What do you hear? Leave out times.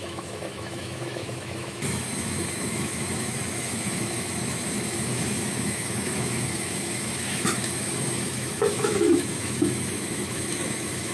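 Metal spoon stirring beef curry in a metal pot, clinking and scraping against the sides over the steady sizzle of the cooking sauce.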